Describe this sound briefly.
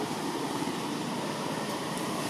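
Steady outdoor background hiss.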